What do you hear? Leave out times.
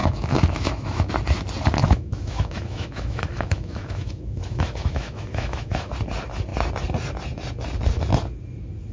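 Hands rubbing, pressing and squeezing a small inflatable elephant of soft shiny vinyl.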